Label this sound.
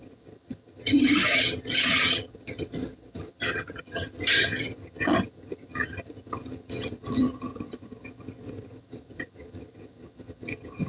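sewing machine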